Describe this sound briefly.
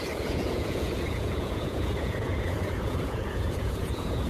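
Strong wind buffeting the microphone: a steady low rumble that flutters throughout.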